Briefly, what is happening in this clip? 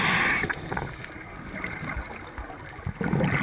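A scuba diver breathing through a regulator underwater.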